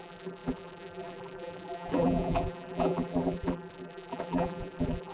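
Small low-temperature Stirling engine running on a hot cup of coffee, giving light ticks roughly twice a second, starting with a sharper click about two seconds in, over a faint steady hum.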